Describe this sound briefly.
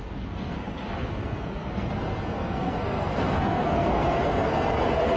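R160 New York City subway train pulling into an underground station platform.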